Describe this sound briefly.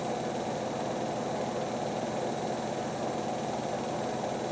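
Two washer dryers, a Hotpoint WD440P and a Hoover Nextra, spinning together at high speed with a steady hum and high motor whines.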